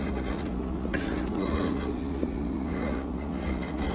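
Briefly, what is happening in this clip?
Irregular short scraping and rubbing strokes on a wooden relief carving, over a steady low hum.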